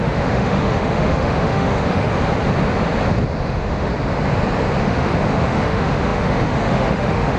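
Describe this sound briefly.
Loud, steady rushing noise of a large waterfall, mixed with wind buffeting the microphone.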